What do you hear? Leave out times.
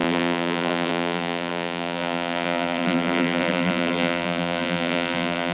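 Ocean surf.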